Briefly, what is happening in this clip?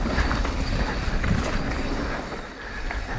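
Mountain bike descending a dry dirt singletrack: wind buffets the microphone over the rumble of knobby tyres on the dirt, with scattered clicks and rattles from the bike over rough ground.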